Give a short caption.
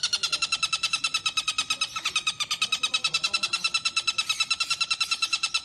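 Oriental dollarbird (tengkek buto) calling in a continuous, very rapid buzzing chatter at a nearly steady pitch.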